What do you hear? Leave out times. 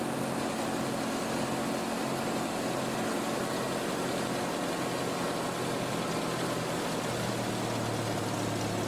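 1986 Jeep Cherokee's 2.5-litre four-cylinder engine idling steadily, its crankcase-ventilation vacuum leak just repaired, with the oil filler opening uncapped for a blow-by check.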